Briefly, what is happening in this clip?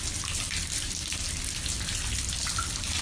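Rain falling on a pond: a steady patter of many small drops hitting the water surface.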